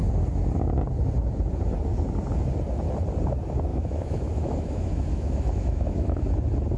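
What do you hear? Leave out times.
Atlas V rocket's RD-180 first-stage engine heard from miles away during ascent: a loud, steady, deep rumble, mixed with wind on the microphone.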